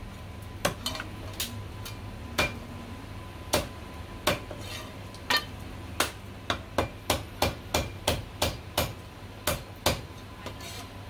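Chinese cleaver chopping marinated goose into pieces on a chopping block, in sharp single chops. The chops come about one a second at first, then in a quick, even run of about three a second near the end.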